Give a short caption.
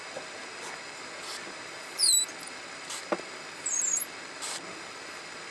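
Metal lathe running while a 1/8-inch reamer in the tailstock chuck cuts into a small brass valve guide.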